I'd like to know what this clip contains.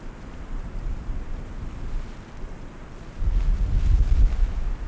Soundscapes > Nature
The sound of electrical lines during a heavy rainstorm one evening in Manzanita, Oregon along the main drag. No real sounds of cars passing by or chatter, but a lot of wind.